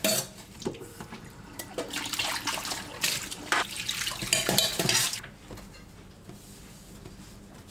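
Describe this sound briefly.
Dishes and a pan clinking and knocking against a stainless-steel sink as they are washed by hand.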